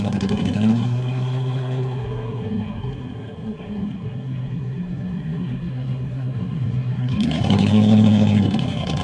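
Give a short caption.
A first-generation Ford GT's V8 idling with a deep, even beat and blipped up in two spells of revs.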